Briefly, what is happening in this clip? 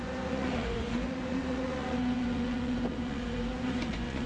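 Excavator's diesel engine and hydraulics running under load, heard from inside the cab.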